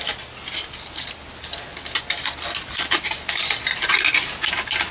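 Light clicks and taps of a small wooden keychain with a metal ring and clip being turned over in the hands, the clicks coming thicker in the second half.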